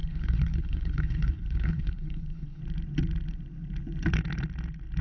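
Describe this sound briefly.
Boat motor running steadily with a low drone as an aluminium boat travels under way.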